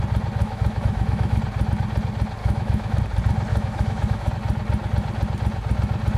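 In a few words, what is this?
motorcycle engine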